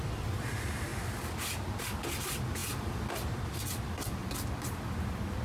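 Irregular drips of rain tapping, with one louder tap about three seconds in, over a steady low rumble.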